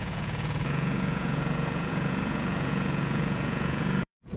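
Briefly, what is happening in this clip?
Small outboard motor on a Solo Skiff running under way, with water rushing along the hull.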